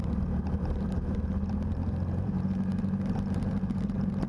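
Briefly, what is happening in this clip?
Motorcycle engine running while riding a gravel road, its note dropping and rising a few times with the throttle. Scattered knocks and rattles from bumps in the road.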